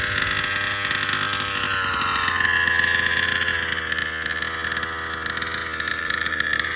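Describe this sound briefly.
HPI Baja 5B RC buggy's two-stroke petrol engine, geared 19/55, revving in short throttle blips.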